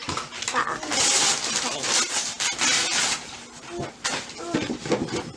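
Wrapping paper rustling and tearing for a couple of seconds, with children's voices around it.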